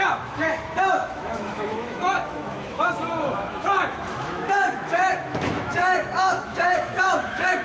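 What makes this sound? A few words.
voices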